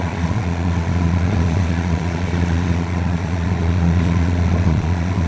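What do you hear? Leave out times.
Steady low drone of road and engine noise heard inside a moving car's cabin, with no sudden events.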